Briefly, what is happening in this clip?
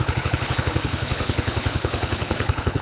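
Single-cylinder stationary diesel engine running steadily under load as it drives a homemade circular-saw bench by belt. The blade hisses through a hardwood trembesi log, ripping it into planks.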